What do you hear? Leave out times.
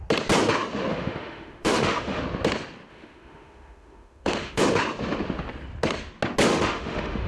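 A 19-shot, 30 mm firework barrage cake (Riakeo Vortex 7) firing.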